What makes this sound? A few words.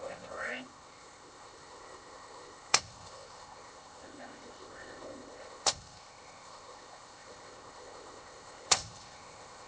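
winch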